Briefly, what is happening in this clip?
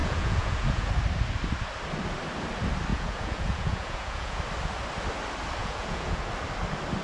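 Wind buffeting the camera microphone over the steady wash of surf breaking on the beach.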